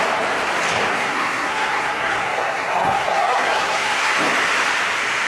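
Indoor ice-rink hockey practice: skates scraping on the ice under a steady hiss, with a few light knocks of sticks and pucks and a player's shout about two and a half seconds in.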